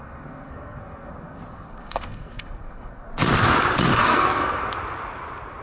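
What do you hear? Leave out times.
Shotgun fired at a deer.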